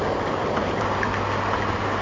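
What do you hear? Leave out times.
Hot tub jets running, churning and bubbling the water, over the steady low hum of the spa's pump.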